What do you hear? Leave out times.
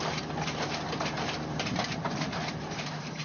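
Heavy diesel engine of a self-propelled planting rig running steadily, with rapid mechanical clicking and rattling over it in the first part.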